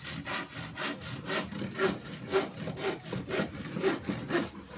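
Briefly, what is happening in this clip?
Wood being cut with a hand saw in quick, even back-and-forth strokes, pausing briefly a few times.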